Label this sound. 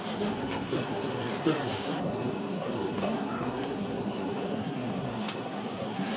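kitchen noise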